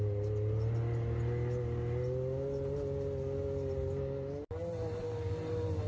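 Can-Am turbo side-by-side's engine running at steady throttle, its pitch creeping slowly upward. It breaks off abruptly about four and a half seconds in, then runs on again.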